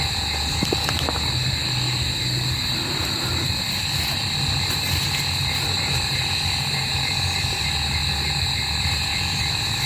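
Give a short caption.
Night insects, crickets, trilling steadily in a high, unchanging chorus. Under it are low rustling and rubbing from handling.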